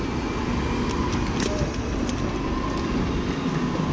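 Hard wheels of a rolling suitcase rumbling and clattering over pavement, a steady rough rumble with a few sharp clicks.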